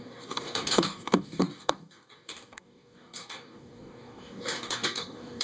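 Plastic Blu-ray cases being handled and set down on a wooden table: a quick run of light clacks and knocks in the first two seconds, a quieter stretch, then another cluster of clacks near the end.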